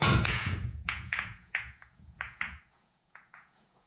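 Pool break: the cue ball cracks into the racked billiard balls about a quarter second in, followed by a string of sharper and fainter clicks as the scattering balls knock into one another. The clicks thin out and die away after about three seconds.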